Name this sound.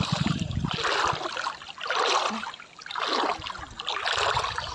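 water splashing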